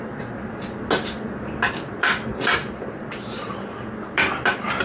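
Metal spoon and chopsticks clinking against bowls while eating, about six sharp clinks, the loudest a pair about two seconds in.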